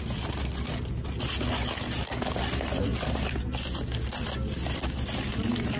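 Rustling and crinkling handling noise with scattered light clicks, over a steady low hum.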